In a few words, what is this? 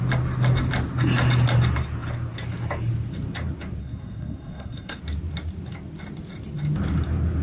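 hand handling parts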